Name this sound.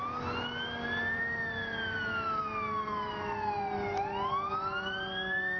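fire truck siren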